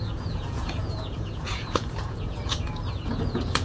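Metal ladle stirring a wok of soupy stew, knocking sharply against the pan a few times, over a steady low rumble. Birds chirp repeatedly in the background, short falling calls many times a second.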